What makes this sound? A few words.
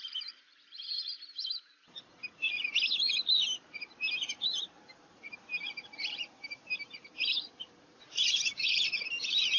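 duck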